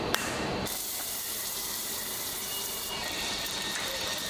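Steady rush and splash of water in a wire EDM machine's bath as it cuts printed metal parts off the build plate, with a single sharp tap near the start.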